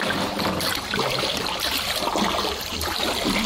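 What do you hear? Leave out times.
Canoe being paddled on calm water: faint paddle dips, drips and water lapping.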